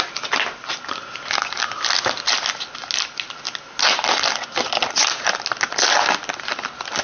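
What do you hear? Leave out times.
Foil wrapper of a 2016 Donruss Optic baseball card pack crinkling and tearing as it is ripped open by hand.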